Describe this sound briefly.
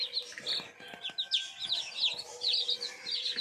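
A brood of chicks, some of them naked-necks, peeping non-stop in quick high chirps. Their mother hen clucks low now and then among them.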